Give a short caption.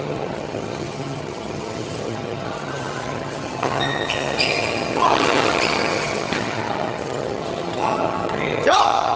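Table tennis ball ticking and bouncing on the table and paddles in a large hall.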